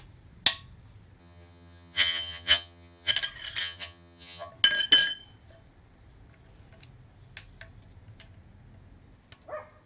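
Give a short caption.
Steel wrenches clinking and clanking against each other and the engine's metal as they are fitted to and taken off the cam gear bolts.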